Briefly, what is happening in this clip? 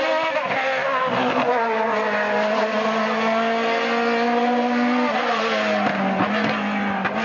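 A hillclimb race car's engine is worked hard, revving up through the gears with quick shifts that drop the pitch each time.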